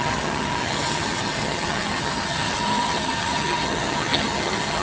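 Steady background noise of a busy exhibition hall, with a thin steady high tone and a faint click or two.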